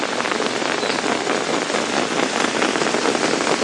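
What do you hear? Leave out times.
A pack of trotters pulling sulkies on the race track.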